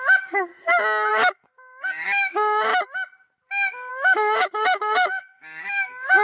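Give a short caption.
Goose honking.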